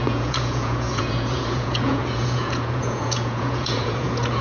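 A few soft, irregular clicks and ticks from chewing a Skittles candy, over a steady low hum.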